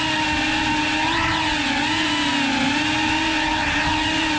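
GEPRC Cinelog cinewhoop quadcopter's electric motors and ducted propellers whining at a nearly steady throttle, the pitch holding level with only small dips.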